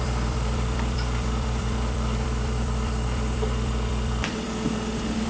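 Steady low hum and hiss of room tone, with a single sharp click about four seconds in, where the hum changes.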